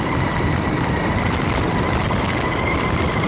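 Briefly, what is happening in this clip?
A 1/10-scale Traxxas Slash 4x4 RC truck's electric motor and drivetrain whining as it accelerates.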